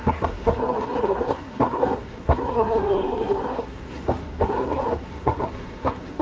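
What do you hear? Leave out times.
Steel spoon pressing and spreading a soft masala filling across a dosa on a cast-iron tawa: irregular squishy smears with frequent light taps and scrapes of the spoon.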